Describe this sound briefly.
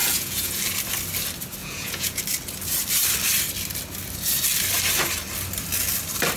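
Salt shaken from a canister onto a raw pig's head in a disposable aluminium foil pan and rubbed in with gloved hands: irregular swishing and crinkling.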